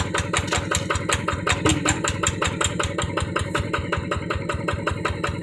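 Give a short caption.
Single-cylinder diesel engine of a two-wheel rice-paddy hand tractor running steadily with an even, pulsing chug as the tractor drives along on its steel cage wheels.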